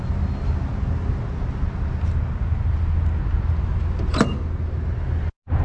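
Steady low mechanical hum, with one sharp click about four seconds in and a brief cut-out of all sound just after six seconds.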